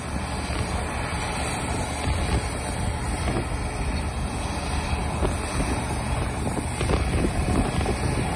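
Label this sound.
combine harvester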